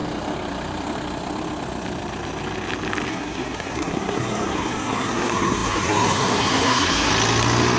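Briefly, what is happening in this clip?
Motorcycles passing on the road over a steady engine hum.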